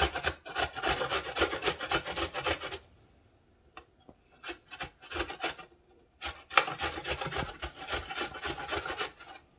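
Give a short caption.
Fresh ginger root rubbed on a stainless steel box grater.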